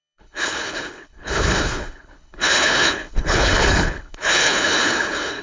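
A man breathing heavily and raggedly, about six deep breaths in and out, like someone catching his breath after a fright. It starts about half a second in.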